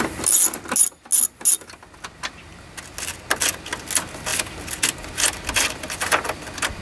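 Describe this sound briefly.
Socket ratchet with a 10 mm socket clicking rapidly as it backs out the headlight mounting bolts.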